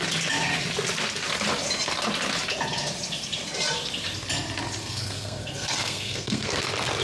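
Plastic bags of frozen catfish rustling and crinkling as they are handled, with small clicks and kitchen clatter; the rustling is louder about five and a half seconds in.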